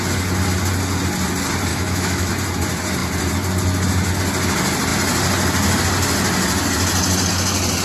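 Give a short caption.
A large acorn huller.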